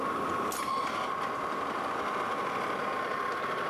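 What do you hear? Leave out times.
Metal lathe running steadily with a steady whine while a boring bar cuts the inside of a new steam pipe ring's bore, enlarging it toward 2.5 inches.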